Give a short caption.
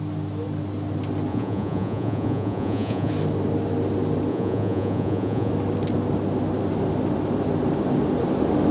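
Front-loading washing machine on a wash cycle: the motor hums steadily as the drum turns and swishes sudsy water.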